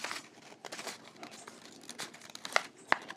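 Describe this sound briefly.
Scissors cutting through a sheet of white paper: a run of sharp, irregular snips with the paper rustling and crinkling between them.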